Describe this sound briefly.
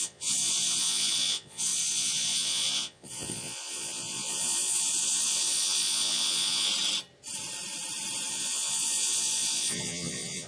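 Large wood lathe turning red wood, a turning tool cutting into the spinning wood with a steady hissing scrape.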